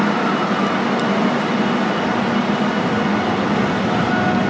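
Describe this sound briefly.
Electric limited express train running at a station platform.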